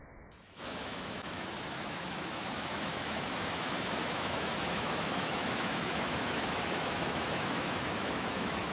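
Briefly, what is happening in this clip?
Mountain stream water rushing over rocks.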